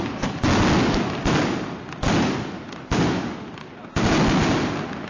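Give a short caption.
Mascletà firecrackers (masclets) exploding in a dense, continuous barrage of bangs.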